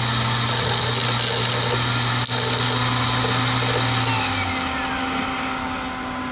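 Seagate Barracuda 7200.10 ST3250310AS hard drive running with a steady 7,200 rpm spindle hum and a few sharp head-seek clicks, the loudest about two and a half seconds in. About four and a half seconds in it is powered down: the hum stops and the spindle motor's whine falls steadily in pitch as the single platter spins down.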